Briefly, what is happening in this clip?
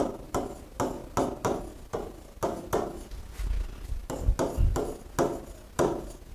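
Stylus tapping and scraping on the glass face of an interactive smart board during handwriting.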